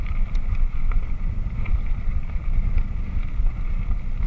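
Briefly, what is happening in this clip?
Mountain bike ridden over a rough gravel and grass field track: a steady low rumble from the tyres and wind on the microphone, with frequent small rattles and clicks from the bike.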